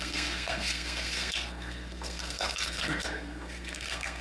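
Close-miked eating sounds: a person chewing a crunchy tortilla wrap and chips, with scattered sharp crunches and clicks about a second apart and a quick run of them a little past the middle.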